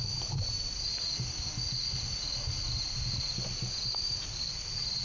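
Steady high-pitched chorus of insects in the late-summer woods, with scattered faint knocks and rustles of hunting gear handled in a tree and one soft thump about half a second in.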